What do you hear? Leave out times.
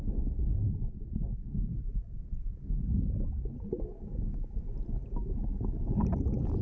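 Swollen river current after a flash flood heard with the microphone underwater: a loud, muffled low rumble of rushing water with gurgling and scattered small clicks of bubbles or debris.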